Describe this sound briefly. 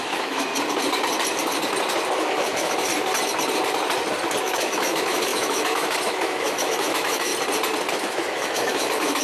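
Indian Railways passenger coaches rushing past at speed, wheels clattering over the rail joints.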